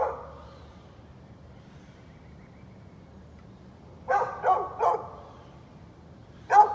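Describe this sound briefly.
A dog barking in repeated bouts of one to five quick barks.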